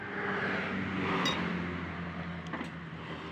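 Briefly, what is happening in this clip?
A motor vehicle passing on the road.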